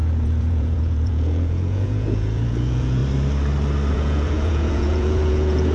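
Quad (ATV) engine running as it comes down a steep dirt hill: a steady low drone, with the engine note rising in pitch about two seconds in and again near the end.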